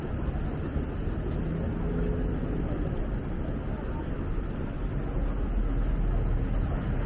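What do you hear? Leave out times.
City street ambience.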